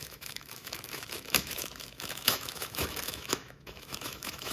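Clear plastic sleeve crinkling and rustling as a rolled diamond painting canvas is handled and slid out of it, with a few sharper crackles.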